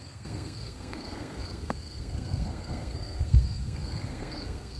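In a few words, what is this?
cricket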